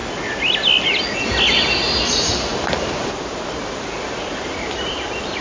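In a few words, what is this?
bird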